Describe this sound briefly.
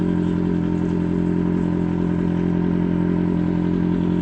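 Sewer suction machine running steadily, its engine and vacuum pump giving a constant drone with several fixed low tones while the hose draws sludge from a sewer pit.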